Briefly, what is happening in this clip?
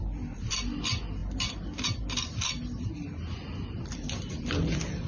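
A knife crunching through the crisp, seared skin of a piece of meat on a wooden board: two runs of sharp crackling clicks.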